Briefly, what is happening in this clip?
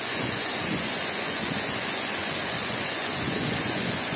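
Water pouring over a masonry dam spillway and a low stone weir, a steady rush of falling water.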